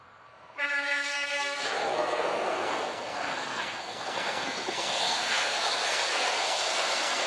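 Passenger train's horn sounding one blast of about a second, about half a second in. Then the loud, steady noise of Czech Railways coaches running past close by, with wheels clacking over the rails.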